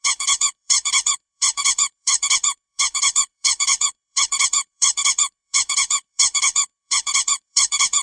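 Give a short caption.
Squeaky toy squeezed over and over, giving shrill squeaks in quick pairs that repeat at a steady, even pace.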